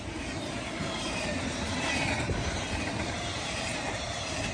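Double-stack intermodal freight train's well cars passing close by at speed: steady rumble and rattle of steel wheels on the rails, with a faint wheel squeal about halfway through.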